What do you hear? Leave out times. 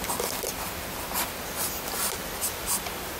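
Soft graphite pencil drawing on paper: faint, light sketching strokes with a few sharper scratches as the lines are laid down.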